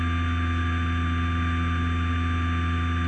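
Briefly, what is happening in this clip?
Light high-wing plane's piston engine and propeller droning steadily in flight, with air rushing past.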